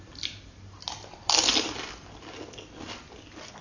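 A crisp pani puri (golgappa) shell, filled with flavoured water, crunching loudly as it is bitten about one and a half seconds in, followed by softer close-up chewing.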